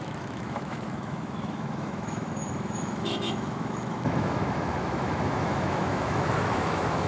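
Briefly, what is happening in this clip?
Honda CD-70 motorcycle's small single-cylinder four-stroke engine running as it rides through traffic, with wind noise over the microphone.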